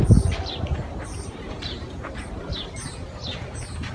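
Small birds chirping, a quick run of short, falling chirps, two or three a second, with a low thump in the first half second.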